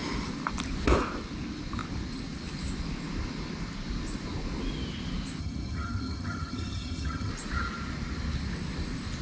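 Crows cawing several times in a short series midway through, over faint open-air background. A single sharp knock about half a second in is the loudest sound.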